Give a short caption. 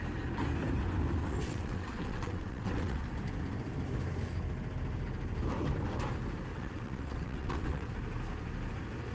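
Autocar ACX side-loader garbage truck's engine running as it pulls up between stops, with air-brake hisses and scattered metallic clanks.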